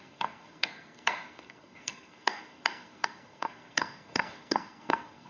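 A metal fork repeatedly stabbing into a baked raisin pudding, its tines clicking against the bottom of the glass Pyrex baking dish, about two to three clicks a second. The cook is pricking holes all over so the sauce will soak in.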